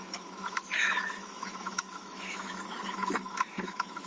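Bicycle riding noise on a hill climb: a steady hiss with scattered sharp clicks and rattles.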